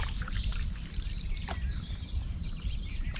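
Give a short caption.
Waterfowl calling over and over in short bursts, with small birds chirping.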